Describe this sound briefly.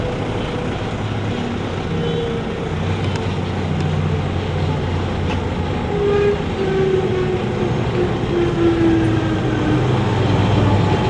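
Kartar 4000 combine harvester's diesel engine running as the machine drives along a road: a steady drone.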